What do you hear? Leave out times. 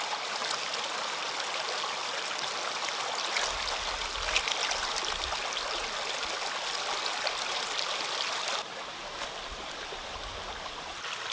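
Shallow stream running over rocks, a steady rush of water, with a few short clicks.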